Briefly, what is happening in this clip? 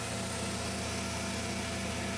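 Tormach 1100 CNC mill's spindle running while its tool cuts a chamfer along the edge of an aluminium block.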